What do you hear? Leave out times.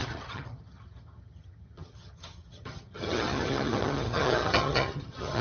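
Firewood being bundled.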